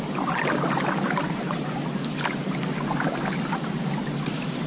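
Canoe on a creek: soft water sounds of paddling and of water lapping around the hull, with a few light knocks.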